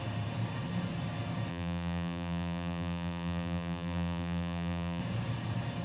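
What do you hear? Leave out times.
Air compressor running, a steady low hum that stays the same throughout.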